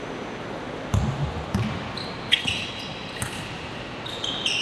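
Basketball bouncing on a court, a few irregular thumps, with short high squeaks of sneakers on the floor in the second half, over steady gym background noise.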